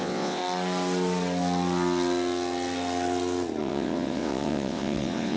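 Radio-controlled aerobatic model airplane's engine and propeller running at high throttle with a steady high pitch, then dropping to a lower pitch about two-thirds of the way through as it throttles back or passes.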